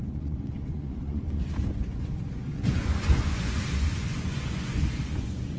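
Steady low rumble of a Subaru Outback driving a dirt road, heard from inside the cabin; about two and a half seconds in, a loud hiss of the tyres running through water over the road joins it and fades out near the end.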